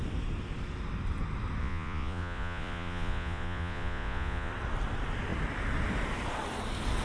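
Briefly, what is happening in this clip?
A car passing on a wet road.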